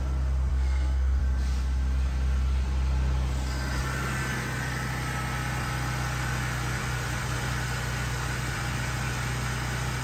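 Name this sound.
car engine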